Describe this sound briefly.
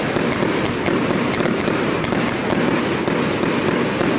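Multi-shot firework cake firing.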